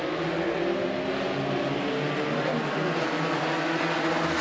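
Toyota sedan-class race cars running together in a pack, several engine notes overlapping at once.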